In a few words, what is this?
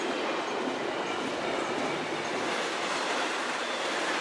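freight train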